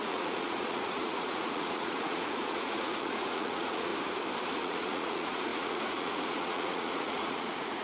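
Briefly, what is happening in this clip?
Large waterfall: a loud, steady rush of heavy falling and churning water.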